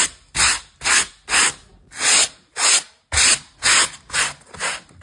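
Bristle brush stroking over the plush fabric coat of a hobby horse: brisk brushing strokes, about two a second, each a short hiss.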